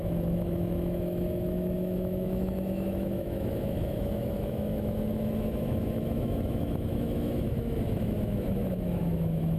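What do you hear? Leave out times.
Lotus Exige engine heard from inside the cabin on track at speed, over steady road and wind noise.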